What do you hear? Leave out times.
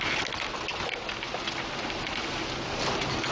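Off-road vehicle ploughing through floodwater, heard from inside the cab: muddy water sprays and splashes against the windshield and body over the steady running of the engine, with scattered sharp knocks and rattles.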